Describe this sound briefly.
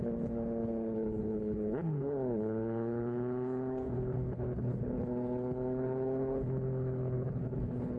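Yamaha MT-09 three-cylinder engine through a Yoshimura R55 slip-on exhaust, revs rising and falling with throttle and gear changes while riding.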